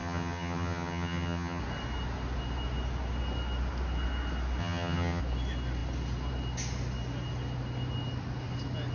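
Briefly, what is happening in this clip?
City street traffic alongside the pavement: a steady low engine rumble of heavy vehicles such as buses and trucks, with passing traffic.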